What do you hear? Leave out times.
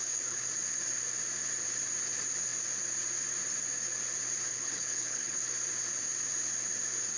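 Myford 254S lathe running, its tool facing a large aluminium workpiece under power cross-feed, with a steady high-pitched whine and no change throughout.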